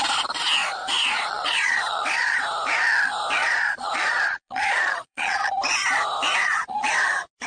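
White-breasted waterhen (ruak-ruak) giving its loud, harsh repeated 'kru-ak' call, about two notes a second with a falling pitch in each, broken by a few brief gaps. It is the female's call, played as a lure to draw other waterhens into a trap.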